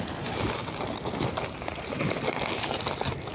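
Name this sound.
plastic bag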